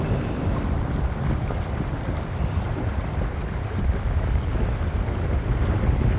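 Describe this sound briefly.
Wind buffeting the microphone, a steady low rumbling rush.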